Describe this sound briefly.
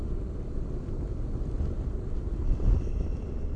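Honda NC750X parallel-twin motorcycle on the move, heard under steady wind and road rush on the camera microphone.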